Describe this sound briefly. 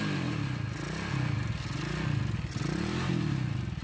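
Honda Megapro's single-cylinder four-stroke engine being revved again and again.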